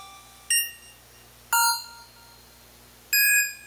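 Three bell-like chime tones, one at a time about a second apart and each a different pitch, each starting sharply and ringing away; the third is held longest.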